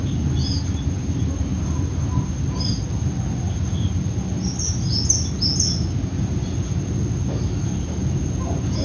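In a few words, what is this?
insects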